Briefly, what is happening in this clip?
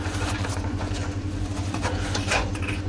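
Cordless screwdriver fitted with a long bit, driving a long self-tapping screw down to a set height.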